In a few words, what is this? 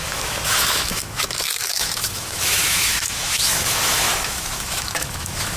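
leaves and sticks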